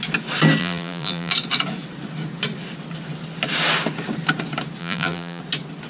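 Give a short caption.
Hand tools (a ratchet and a wrench) working the drive shaft's bolts under a car: irregular metallic clicks and clinks of tool on bolt, in short bunches with pauses between.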